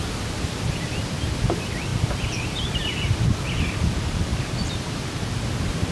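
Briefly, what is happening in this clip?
Steady outdoor background noise: a low wind rumble on the microphone.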